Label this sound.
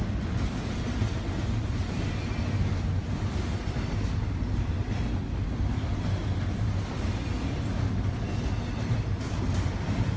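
freight train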